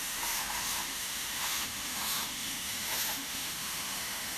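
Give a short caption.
Hypertherm 65 A CNC plasma cutter torch cutting steel sheet: a steady, loud hiss from the plasma arc and its air jet, broken by short sharp crackles.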